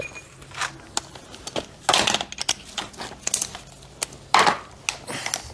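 Hand tools being picked through and handled: scattered clicks and clatter, with two louder scraping rustles about two and four and a half seconds in.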